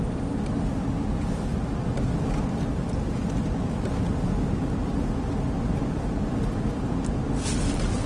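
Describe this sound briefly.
SUV running at low speed, its engine hum and road noise heard from inside the cabin.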